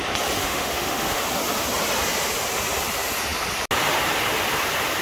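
Small ocean waves breaking and washing up the wet sand, a steady rush of surf noise, broken by a momentary dropout about three and a half seconds in.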